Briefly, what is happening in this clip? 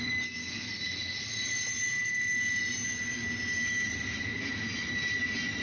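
Double-stack intermodal freight cars rolling steadily past, their steel wheels rumbling on the rails.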